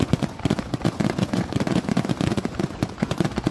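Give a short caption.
Fireworks going off in a rapid, continuous barrage of cracks and bangs as many shots fire in quick succession.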